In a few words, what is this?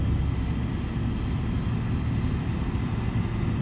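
construction machinery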